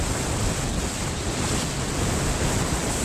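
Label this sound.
wind noise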